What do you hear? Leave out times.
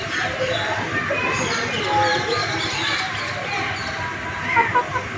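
Domestic chickens clucking and calling.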